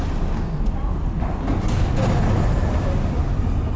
Maisons-Laffitte, France - Maisons-Laffitte station
Maisons-Laffite RER A station, early on the morning. People are going to work in Paris.